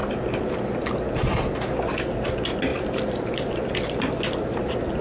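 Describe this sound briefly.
Wet mouth sounds of someone eating spaghetti: scattered small clicks and smacks of chewing.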